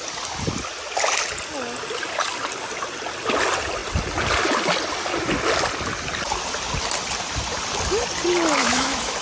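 Bare feet wading through a shallow, rocky river, water splashing and sloshing around the ankles with each uneven step.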